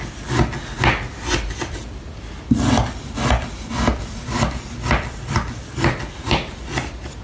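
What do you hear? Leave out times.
Kinetic sand being sliced again and again with a thin blade: a series of short, crisp crunches with soft scraping between them.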